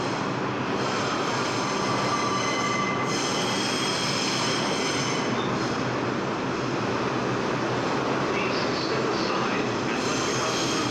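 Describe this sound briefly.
Stainless-steel subway trains running through an underground station, with a steady rail rumble and thin high-pitched wheel squeals on the rails.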